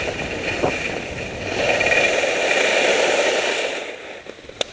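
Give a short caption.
Snow hissing and scraping under a rider's edges on soft snow, with wind rushing over the microphone.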